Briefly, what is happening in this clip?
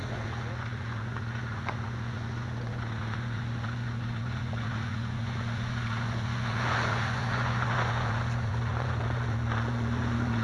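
Skis sliding and scraping over hard, crunchy groomed snow.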